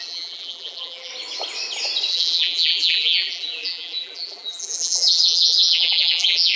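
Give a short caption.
Birdsong.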